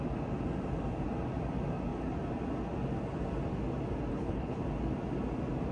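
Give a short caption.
Steady cabin noise of a Boeing 717 in flight: its twin rear-mounted Rolls-Royce BR715 turbofan engines and airflow, heard from inside the passenger cabin as an even, deep rumble.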